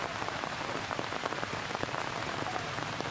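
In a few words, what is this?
rain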